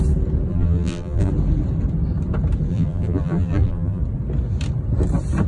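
Car cabin noise while driving slowly on a wet road: a steady low rumble of engine and tyres, with a few short ticks.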